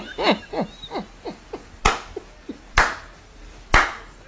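A man laughing in a run of short, high, falling peals that fade over the first two seconds, then three loud hand claps about a second apart.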